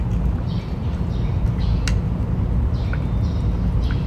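A mackerel tabby street cat crunching dry kibble, about two crunches a second with a few sharp clicks, over a steady low rumble.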